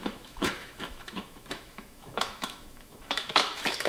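Light, irregular clicks and crackles of small plastic things being handled, a plastic water bottle and pills, getting busier a little after three seconds in.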